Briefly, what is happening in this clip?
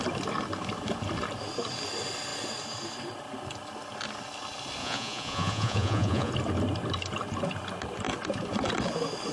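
Underwater sound of a scuba diver breathing through a regulator.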